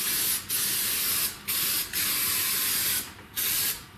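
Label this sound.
spray can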